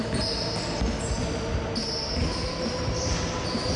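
Basketball being dribbled on a hardwood gym floor, a run of repeated bounces.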